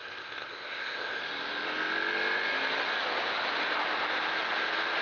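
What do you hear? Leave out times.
Wind rushing over the microphone of a 2003 Aprilia Tuono ridden on the road, with the engine running underneath.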